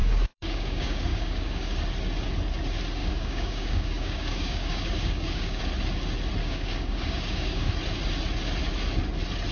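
Hurricane wind and driving rain, a steady rush with deep wind rumble on the microphone. The sound cuts out for an instant about half a second in, then the rush carries on.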